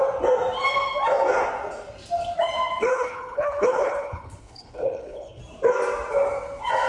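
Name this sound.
dog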